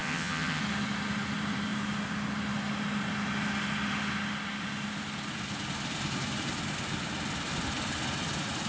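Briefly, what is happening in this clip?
Claas Lexion 7500 Terra Trac combine harvester running under load while threshing soybeans, its engine and threshing machinery making a steady drone with a constant high whine above it.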